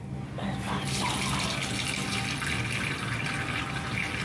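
Kitchen faucet running, its stream pouring into a stainless steel pan of seasoned pork ribs to add water. The flow starts about half a second in and then runs steadily.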